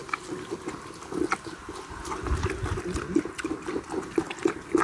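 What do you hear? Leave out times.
Goat kids nibbling and chewing bread from a hand.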